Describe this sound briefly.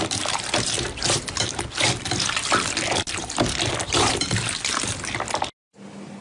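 Hands squeezing and stretching slime, making wet pops and squelches. A few separate ones come first.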